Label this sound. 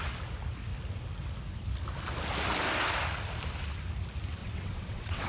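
waves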